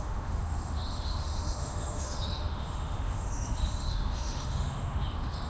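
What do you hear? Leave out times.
Outdoor ambience picked up by a Clippy EM172 lavalier mic on a Rode RodeLink wireless system in a noise-floor test: several birds chirping and whistling in quick short phrases over a low, steady rumble.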